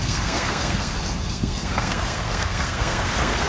Sec., Chengtai Rd., Wugu Dist., New Taipei City - Tide of sound
Tide of sound
Zoom H4n+ Rode NT4
Wugu District, New Taipei City, Taiwan, 6 July 2012, ~19:00